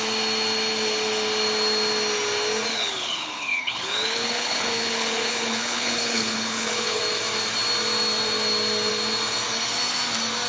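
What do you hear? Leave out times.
Corded upright vacuum cleaner running over carpet: a steady motor whine over a hiss of suction.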